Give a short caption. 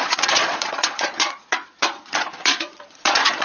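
Metal cans being dropped into a bag, clattering and clinking against one another in a dense run of knocks.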